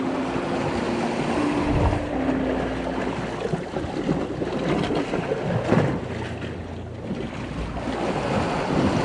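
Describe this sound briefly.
Sea surf breaking and washing against a rocky shoreline, swelling and falling back in several surges.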